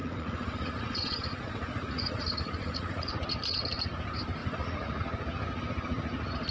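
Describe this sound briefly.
Insects chirping in short repeated high bursts over a steady low background rush, with a couple of faint clicks.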